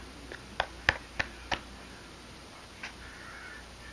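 Fingers tapping on an Orion XTR subwoofer's cone: about five light, sharp clicks within the first two seconds.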